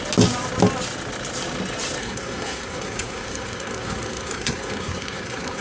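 Two knocks about half a second apart as a plastic photo control receptacle is set down on a wooden workbench, then a light click a few seconds later, over a steady background hum.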